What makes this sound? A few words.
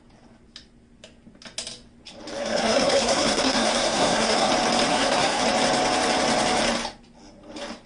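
sewing machine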